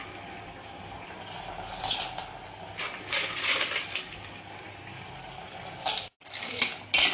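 Freshwater snail shells being rubbed and jostled by hand in a bowl of water: hard shells clicking and rattling against each other, with water sloshing. The sound cuts out abruptly about five and a half seconds in.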